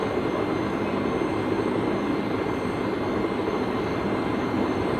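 Steady background noise: an even hiss with a faint high whine and no distinct events.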